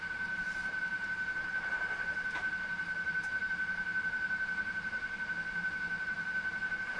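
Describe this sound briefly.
Hankyu 9300 series electric train running at a steady speed, heard from inside the car: an even rumble with one constant high-pitched whine and a few faint clicks from the track.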